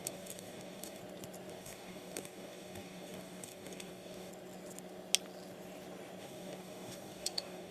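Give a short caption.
Fingers handling a clear plastic candy mold while pressing soft candy dough into it: faint scattered plastic clicks and taps.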